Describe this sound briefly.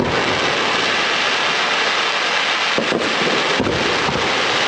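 Professional aerial fireworks display: a rapid, irregular series of shell bursts, each bang trailing off in an echo.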